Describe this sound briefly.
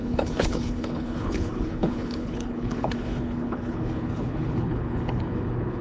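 Small fishing boat's motor running steadily, with a few light knocks.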